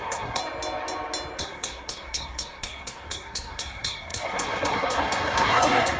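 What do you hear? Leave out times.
Diesel locomotive horn of an approaching VIA Rail passenger train, sounded in several long blasts and one short one and growing louder as the train nears.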